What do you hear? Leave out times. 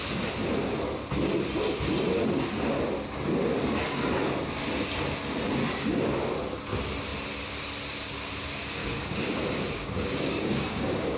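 Carpet extraction wand drawn across carpet in repeated strokes, sucking up water, over the extractor's steady vacuum hiss and hum.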